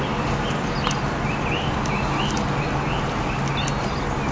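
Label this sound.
budgerigar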